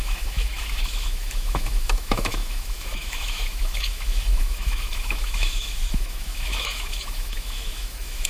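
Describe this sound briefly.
Small flat-bottomed boat being poled through shallow marsh water: irregular sloshing and dripping from the pole strokes and water against the hull, with soft knocks on the boat, over a steady low rumble.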